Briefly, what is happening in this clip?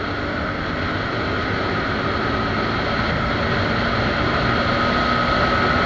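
Suzuki Gixxer SF 250's 249 cc single-cylinder engine running at cruising speed under heavy wind and road noise.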